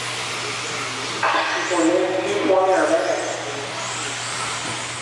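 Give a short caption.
Electric 4wd RC buggies racing, their motors whining high and sliding up and down in pitch as they accelerate and brake around the track, over a steady low electrical hum.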